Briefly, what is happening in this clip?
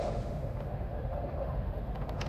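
Shallow floodwater rushing and splashing steadily along a narrow channel and through a mesh fish trap.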